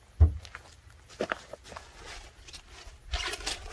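Handling of a pop-up tent in its round nylon carry bag: a dull thump about half a second in, a few light knocks, then a short burst of fabric rustling near the end.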